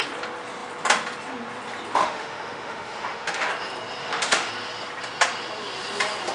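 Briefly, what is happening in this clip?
Handling noise from a backpack-style roaming photo booth being slung on: irregular clicks and knocks of its strap clips and hard casing.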